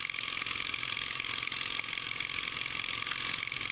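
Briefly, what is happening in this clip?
Vintage motorcycle engine running steadily at speed, heard from an onboard camera with wind rushing over it.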